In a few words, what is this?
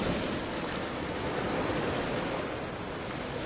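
ambient noise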